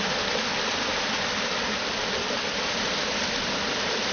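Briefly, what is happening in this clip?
Water of a small man-made waterfall and stream rushing steadily over rocks.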